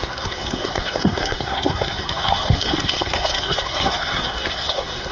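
Running water trickling steadily, with a few sharp clicks and knocks, the clearest about a second in and again about three seconds in.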